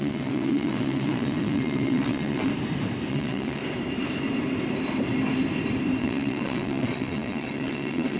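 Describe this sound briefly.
NSB passenger train coaches rolling past, their wheels clicking over rail joints above a steady rumble.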